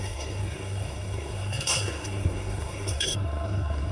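Small benchtop laboratory vacuum pump running with a low, rapidly pulsing hum as it draws liquid through a sintered glass filter crucible into a filter flask. Sharp clinks of glassware come about two seconds in and again a little after three seconds.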